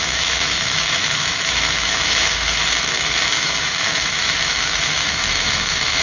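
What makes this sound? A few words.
welding arc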